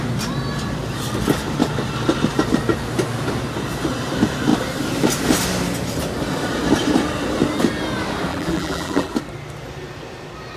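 Metra commuter train's stainless-steel bilevel passenger cars rolling past close by: a steady rumble with irregular sharp clicks as the wheels cross rail joints. The sound drops away quickly about nine or nine and a half seconds in as the last car passes and the train draws off.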